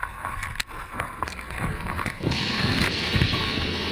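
River whitewater rushing and splashing against a kayak's bow as it runs into a rapid. The noise is moderate at first, with a sharp knock a little under a second in, and becomes a loud, steady rush about two and a half seconds in as water breaks over the bow.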